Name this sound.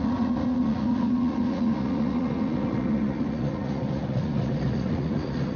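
freight train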